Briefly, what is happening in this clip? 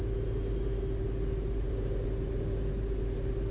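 Robinson R22 helicopter heard from inside the cockpit during a straight-in autorotation.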